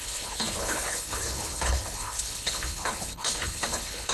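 Sliced sausage and crab meat frying in oil in a pan: a steady sizzle, while a wooden spatula stirs and scrapes against the pan with irregular sharp knocks, the loudest about three and a half seconds in.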